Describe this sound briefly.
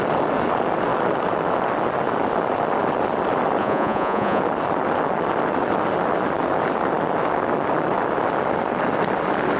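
Steady rush of wind buffeting a camera microphone mounted on a bicycle's stem during a fast downhill road descent.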